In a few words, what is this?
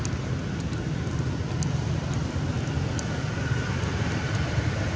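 traffic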